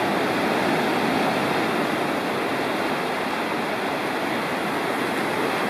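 Sea surf breaking and washing in over a stony shore: a steady, loud rush of water.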